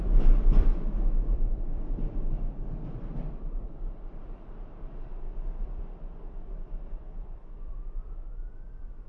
Trains inside the tunnel next to Prague main station